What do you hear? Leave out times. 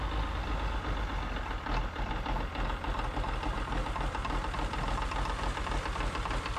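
Farmall 560's diesel engine started cold after its glow plugs have been run.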